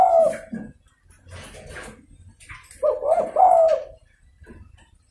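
Spotted dove (tekukur) giving its cooing call, two phrases about three seconds apart. It is the aggressive 'tarung' coo that trappers use as a lure to bring wild doves down.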